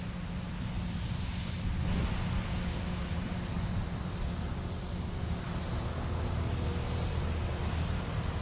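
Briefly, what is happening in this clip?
John Deere S670 combine running steadily: a constant deep engine rumble with a faint steady whine above it.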